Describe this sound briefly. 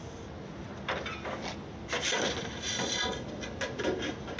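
Aluminum siding sheet scraping and rubbing against a sheet-metal brake as it is slid in and positioned for bending, in irregular bursts.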